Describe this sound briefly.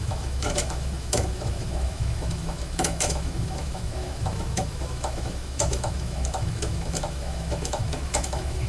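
Scattered faint clicks and ticks from an NEC PA500U projector's iris assembly being worked by hand, its small gear stiff and getting stuck.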